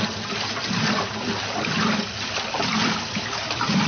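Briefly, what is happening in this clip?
Water sloshing and splashing in a Whirlpool washing machine's tub as the agitator churns a load of clothes.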